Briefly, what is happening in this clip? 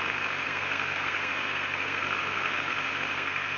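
A steady mechanical hum, like a motor or engine held at constant speed, with a high whine over a low drone.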